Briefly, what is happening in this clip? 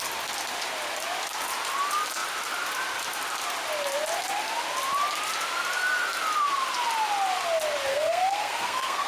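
Heavy downpour hissing steadily, with close raindrops ticking.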